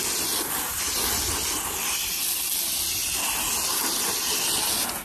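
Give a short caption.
Water spraying from a garden-hose nozzle (a foam cannon with its soap bottle removed) against a pickup truck's doors, rinsing the soap off.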